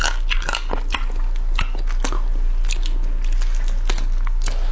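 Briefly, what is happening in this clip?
Close-up crunching and chewing of crab: crab legs and shell bitten and cracked between the teeth and chewed, with many small crackles throughout. A steady low electrical hum runs underneath.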